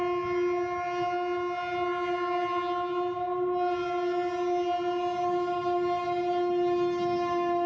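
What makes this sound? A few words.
train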